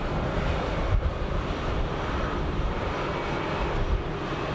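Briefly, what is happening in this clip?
Airbus A330 jet airliner landing: steady, loud jet engine noise with a deep rumble as it touches down and rolls out along the runway.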